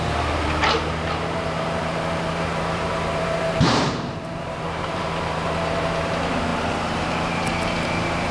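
Heavy truck engine running steadily. Two sharp knocks break through it, a smaller one about half a second in and a louder one about three and a half seconds in.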